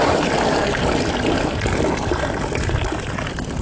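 Kiln-hot ceramic pot sizzling as it comes out of the obvara yeast-and-flour mixture, with liquid pouring and dripping off it. The sizzle eases a little towards the end.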